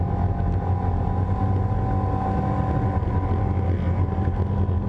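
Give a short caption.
Off-road vehicle's engine running steadily as it drives along a dirt trail, picked up by a camera mounted on the vehicle itself.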